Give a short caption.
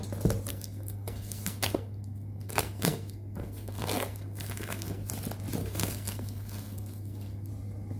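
Clear plastic shrink wrap being slit with a utility knife and peeled off a cardboard box.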